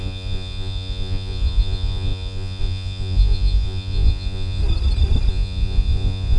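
Night insects such as crickets calling steadily in several high, finely pulsed trills, with a lower note repeating about three times a second beneath them and a constant low rumble.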